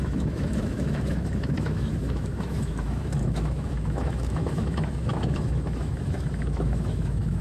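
A moving motor vehicle: a steady low engine and road rumble with frequent small knocks and rattles.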